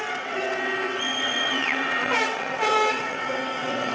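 Fans' air horns blowing, several blasts of different pitches overlapping. Each blast holds its note and then slides down in pitch at the end, over a steady low horn drone.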